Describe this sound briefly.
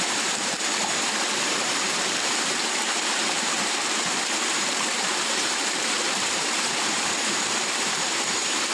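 Loud, steady rush of a small waterfall: a spout of water pouring down onto rocks.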